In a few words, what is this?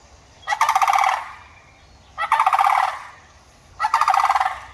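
crane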